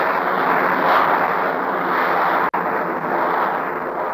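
Aircraft engine droning overhead, swelling in and holding steady as a loud rushing drone, with a brief dropout about two and a half seconds in.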